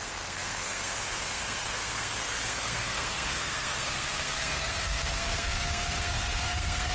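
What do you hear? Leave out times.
Jet engine spooling up: a turbine whine rising steadily in pitch over a growing hiss and low rumble.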